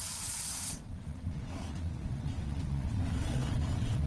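A loud hiss of compressed air from the EL2 electric locomotive cuts off abruptly about a second in. It gives way to the low rumble of the locomotive rolling along the track, which grows louder.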